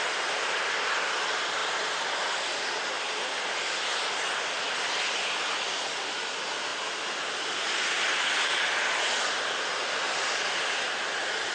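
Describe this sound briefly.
Steam locomotive's safety valves blowing off: a steady, loud hiss of steam escaping from the boiler, a sign that it has reached full working pressure.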